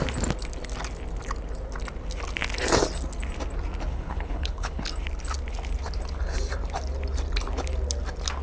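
Close-miked eating: fingers tearing broiler chicken pieces in thick curry and a mouth chewing and smacking, many small wet clicks scattered throughout, over a low steady hum.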